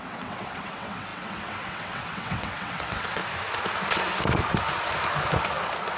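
Model train running along the layout track, a steady rolling hiss that grows louder as it comes past, with a few sharp clicks from the wheels and track about two-thirds of the way through.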